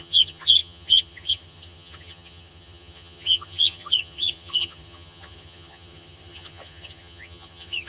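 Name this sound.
duckling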